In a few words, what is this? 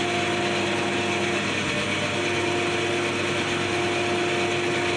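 bandsaw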